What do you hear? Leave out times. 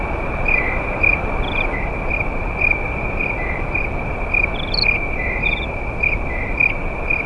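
A continuous shrill insect trill that pulses steadily without a break.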